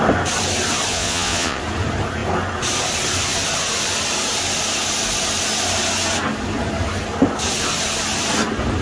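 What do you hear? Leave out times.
Carpet extraction wand running over carpet: a steady hiss of suction and water spray.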